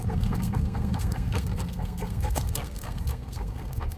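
Cane Corso panting while walking, with light scattered crunches of footsteps on gravel.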